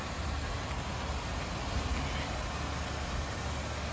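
Steady low rumble of outdoor background noise on a parking lot, with no distinct event standing out.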